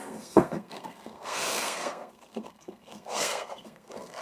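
Cardboard box and packing material being handled during unboxing: a short knock about half a second in, then two rustling scrapes, the first about a second long and the second shorter.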